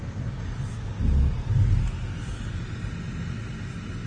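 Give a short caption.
Low, steady rumble of a car's engine and tyres heard from inside the cabin while driving slowly.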